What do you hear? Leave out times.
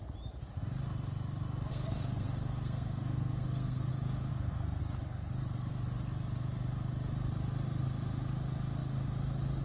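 Motorcycle engine running under way, its hum shifting in pitch with speed.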